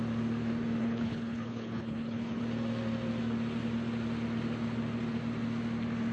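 Jet ski engine running at a steady, constant speed, with wind and water rushing past. It cuts off abruptly at the very end.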